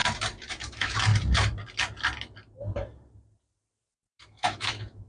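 Aluminium foil lining a baking pan crinkling and crackling as thin slices of raw potato are laid into it, a dense run of small clicks and rustles for about three seconds, then a short burst again near the end.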